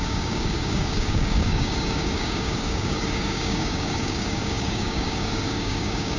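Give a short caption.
Boeing 747-8F's four General Electric GEnx-2B turbofans idling as the freighter taxis slowly. The sound is a steady, loud high whine over a low rumble.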